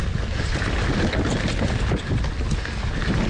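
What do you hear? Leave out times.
Wind buffeting the microphone: a loud, uneven low rumble that rises and falls with the gusts.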